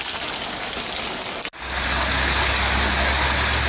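Small hail and rain falling on gravel, pine needles and pavement: a steady hiss dotted with light ticks. Partway through it cuts off abruptly and a different recording starts, a denser steady hiss of falling hail and rain with a low rumble underneath.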